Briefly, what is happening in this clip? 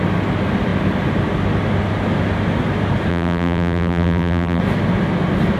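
Fish processing factory machinery running: a steady low hum under a constant mechanical rush.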